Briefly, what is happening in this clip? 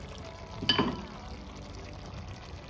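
A cooking utensil knocking and scraping against a frying pan as chicken pieces with crushed garlic and ginger are stirred, over a low steady sizzle.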